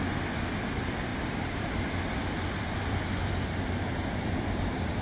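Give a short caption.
Ocean surf breaking and washing up on a sandy beach.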